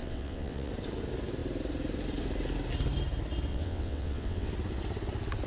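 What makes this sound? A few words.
motorcycle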